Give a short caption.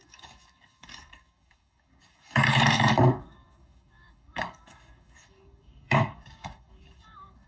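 Small metal keychain hardware and hand tools being handled on a desk: keyrings, chains and pliers clinking, rubbing and being set down in scattered bursts.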